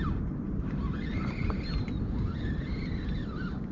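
Hobie kayak's pedal drive squeaking as it is pedalled, a rising-and-falling squeak about once a second, over a steady low rumble of wind on the microphone.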